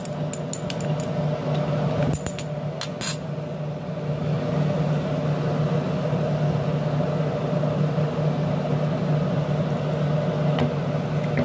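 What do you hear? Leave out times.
A steady mechanical hum.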